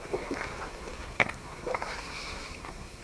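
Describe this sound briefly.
Kayak paddling.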